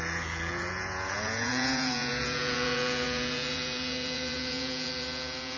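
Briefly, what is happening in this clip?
Snowmobile engine pulling hard through deep powder.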